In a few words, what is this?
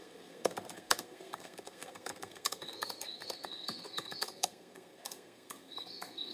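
computer keyboard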